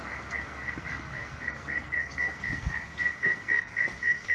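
Rapid high-pitched chirping at one steady pitch, about five chirps a second, growing louder.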